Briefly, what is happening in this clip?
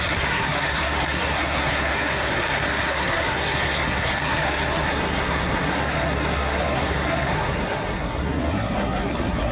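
Heavy city street traffic.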